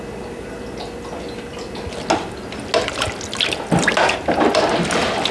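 A metal spoon stirring chunky stew in a large stainless-steel stockpot: sharp clinks against the pot and wet sloshing of vegetables and liquid, starting about two seconds in.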